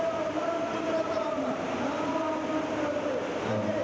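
A man's voice drawing out long, wavering notes in the sung or chanted delivery of Yakshagana talamaddale, with the pitch sliding between held notes.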